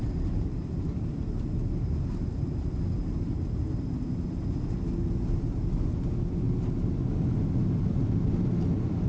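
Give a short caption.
Cabin noise inside a Boeing 767-300ER: a loud, steady low rumble of engines and airflow.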